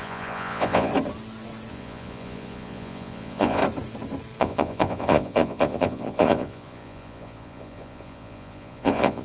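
A series of short mechanical clicks and clatters over a low steady hum. They come in clusters, with the busiest run in the middle and a last pair near the end.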